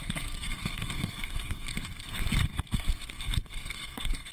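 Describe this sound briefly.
Cross-country mountain bike riding fast down a dirt forest trail: tyres rumbling over the ground while the bike rattles with many irregular clicks and knocks over the bumps.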